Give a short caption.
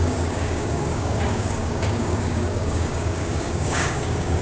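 1972 Otis traction elevator car in motion, heard from inside the cab.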